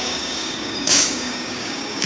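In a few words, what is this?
induction heater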